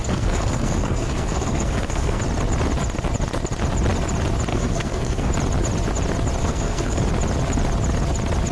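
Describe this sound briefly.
Helicopter in flight heard from aboard: the rotor and engine run steadily, with a fast, even rotor chop.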